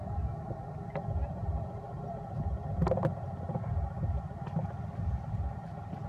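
Steady low rumble, with a couple of sharp clicks a little past the middle.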